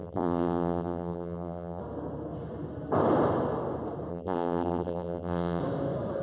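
Padel balls being struck: three loud sharp pops and a fainter fourth, irregularly spaced, each echoing through the large hall.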